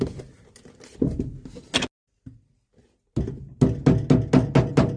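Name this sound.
hammer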